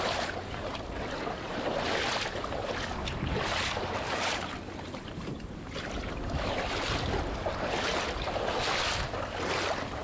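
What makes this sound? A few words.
wading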